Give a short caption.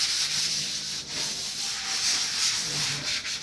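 Wet-or-dry (water) sandpaper rubbed by hand over a varnished wooden cabinet shelf, giving a steady scratchy hiss. The sanding levels the varnish coat so it comes out smooth.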